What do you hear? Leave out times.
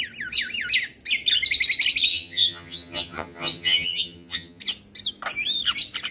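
Javan myna singing: a varied, fast run of clicks, chatters and harsh buzzy squawks in bursts, with brief pauses between phrases.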